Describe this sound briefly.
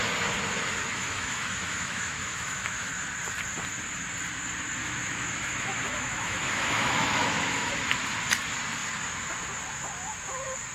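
Hens pecking at pieces of yellow jacket nest comb on asphalt.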